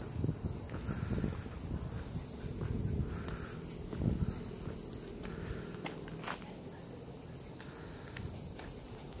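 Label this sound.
insects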